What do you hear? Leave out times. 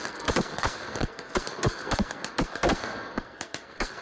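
Fireworks display.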